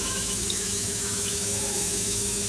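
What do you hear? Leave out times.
Lush bath bomb fizzing in bath water: a faint, steady hiss with a few tiny pops, over a low steady hum.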